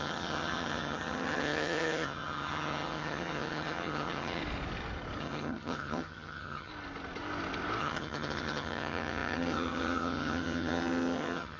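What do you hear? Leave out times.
Honda CR125's single-cylinder two-stroke engine heard from the rider's helmet, revving up and dropping back several times with gear changes and throttle, held to gentle riding because its clutch is burnt.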